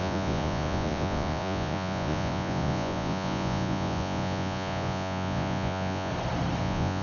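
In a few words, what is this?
excavator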